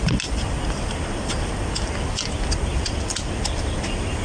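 Clicks and knocks from the loop antenna's mast and tripod mount being handled and fitted together. A quick cluster of clicks with a dull knock comes just after the start and is the loudest, followed by two single sharp ticks later on.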